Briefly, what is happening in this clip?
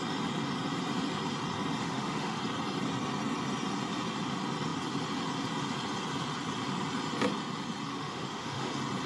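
Gas brazing torch flame burning with a steady hiss as it heats a copper process-pipe joint on a freezer compressor.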